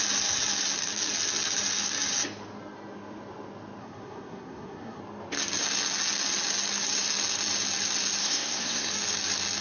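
Electric arc welding: the steady crackling sizzle of the welding arc, which cuts off about two and a half seconds in and strikes up again about three seconds later.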